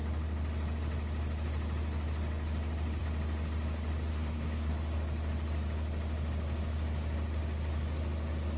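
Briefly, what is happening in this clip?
Band sawmill running idle with a steady low hum, without cutting.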